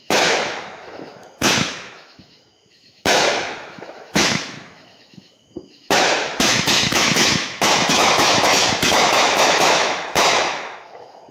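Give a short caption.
Hot Fireworks "Show Starter" multi-shot firework cake firing aerial bursts, each a sharp bang with a fading echo tail.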